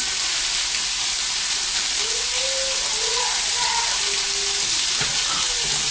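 Dandelion leaves sizzling steadily in a frying pan in the hot fat of freshly fried lardons.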